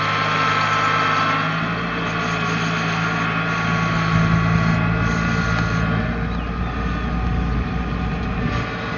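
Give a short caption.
Small tracked rice combine harvesters, a Kubota DC70 among them, running steadily while cutting rice.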